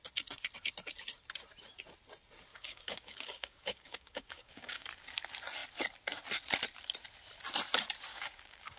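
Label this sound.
digging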